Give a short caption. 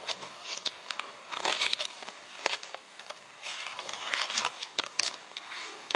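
Close handling noise.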